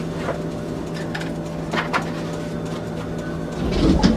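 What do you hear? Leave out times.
Kitchen handling noises at the stove: a few knocks.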